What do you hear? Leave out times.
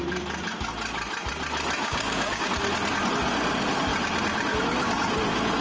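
Engine of a small narrow-gauge park-railway diesel locomotive running as it pulls the train, with a slow, uneven low chugging.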